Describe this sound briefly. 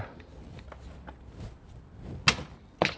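A few sharp clicks and knocks with quiet gaps between.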